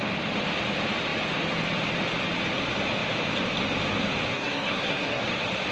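Steady rush of rain and muddy floodwater running down the street, with a backhoe loader's diesel engine running underneath.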